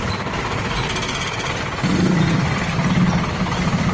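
Mitsubishi light truck's diesel engine running with a rattling clatter as the truck pulls away; about two seconds in the engine note rises, then holds steady.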